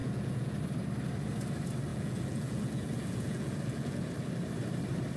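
Kartar 4000 combine harvester running steadily as it works through standing crop: a continuous low machine drone of engine and harvesting mechanism.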